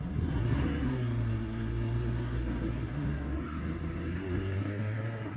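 Tractor engine running as it drives along, its revs rising about half a second in and then holding steady.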